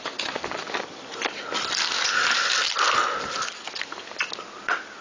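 Mintia mint tablets being crunched and chewed in the mouth, loudest for about a second and a half from one and a half seconds in, with scattered small clicks and one sharp click about four and a half seconds in.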